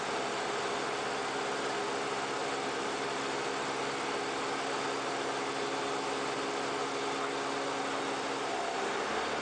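Piston engine and propeller of a single-engine light aircraft, heard from inside the cockpit as a steady drone over wind noise. The engine note changes about nine seconds in.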